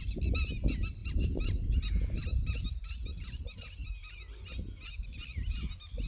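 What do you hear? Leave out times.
A dense chorus of many birds chirping at a lake, steady throughout.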